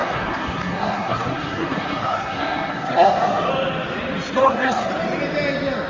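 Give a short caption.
Indistinct voices of coaches and spectators calling out in a large gymnasium hall during a wrestling bout.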